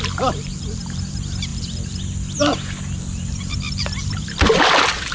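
A long wooden stick slapped down hard onto shallow water once, about two-thirds of the way in, a sharp smack and splash, followed by a smaller splash, as it is struck at a fish. Frogs call steadily in the background.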